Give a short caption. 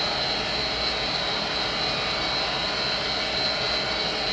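Vintage Armstrong gas furnace running steadily: an even rush of air with a steady high whine over it.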